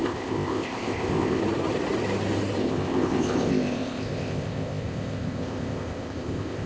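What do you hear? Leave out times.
Diesel locomotive of a passenger train arriving along a station platform.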